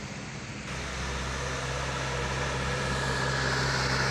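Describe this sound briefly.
Heavy diesel trucks and a bus driving past one after another on a sharp bend. Engine noise swells as each vehicle goes by.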